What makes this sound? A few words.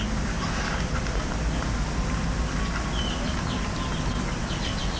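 cat eating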